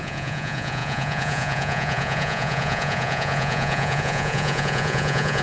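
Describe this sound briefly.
Usha Janome Memory Craft 450E computerised embroidery machine stitching a design into denim: a steady motor hum under a rapid, even needle rhythm.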